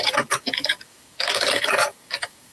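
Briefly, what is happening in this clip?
Typing on a computer keyboard: two quick flurries of keystrokes.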